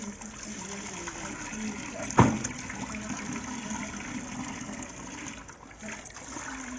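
Water sloshing and splashing in a plastic tub as raw chicken pieces are lifted, rubbed and washed by hand, with a single sharp knock about two seconds in.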